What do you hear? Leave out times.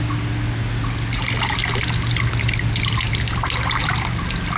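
Lake water trickling and sloshing as a pond net is worked through the shallows and lifted out.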